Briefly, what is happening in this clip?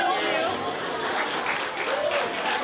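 Crowd chatter in a large hall.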